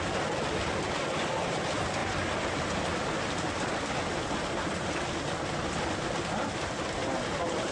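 Heavy rain mixed with small hail falling steadily, a dense, even patter of drops and hailstones striking the wet street and nearby surfaces.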